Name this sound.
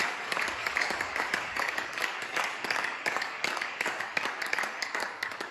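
applause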